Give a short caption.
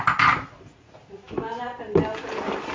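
Blended fruit drink poured from a blender jar into a plastic pitcher. A sharp knock comes as the pour starts.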